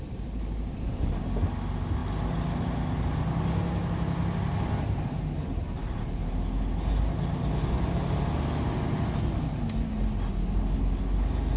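Semi-truck diesel engine running, heard from inside the cab, its pitch shifting as the truck is moved forward.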